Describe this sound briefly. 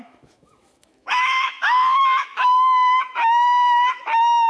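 A man imitating a dog with his voice.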